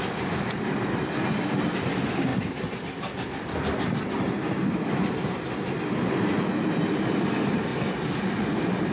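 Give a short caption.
NSWGR 59 class steam locomotive 5917 passing with its train.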